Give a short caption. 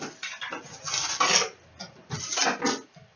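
A cardboard box of hockey cards being opened and its wrapped card packs pulled out and stacked, heard as irregular rustling and scraping of cardboard and pack wrappers.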